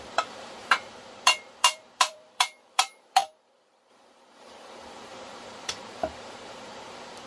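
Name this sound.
hammer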